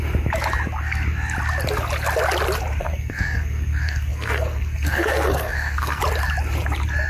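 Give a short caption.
Water lapping and splashing against a moving boat's hull in irregular small splashes, over a steady low hum, with a few faint short calls in the background.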